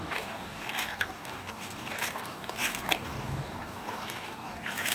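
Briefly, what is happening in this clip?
A puppy splashing and sloshing about in a plastic kiddie pool, with water dripping and trickling off a toy she lifts out in her mouth. The splashes come irregularly.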